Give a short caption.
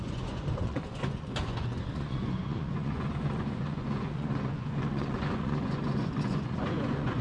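Mack Rides wild mouse coaster car rolling out of the station and climbing the chain lift hill: a steady mechanical rumble and clatter of the lift heard from the car.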